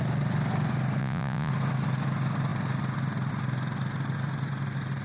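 Dirt bike and quad bike engines running steadily at low revs, slowly growing fainter as the bikes ride away.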